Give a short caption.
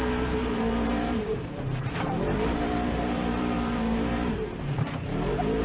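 Polaris RZR XP 1000 side-by-side's twin-cylinder engine running at high revs, heard from the cab.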